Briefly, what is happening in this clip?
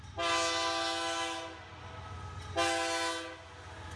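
Canadian Pacific diesel freight locomotive sounding its horn for a grade crossing in a series of long and short blasts over the low rumble of its engine.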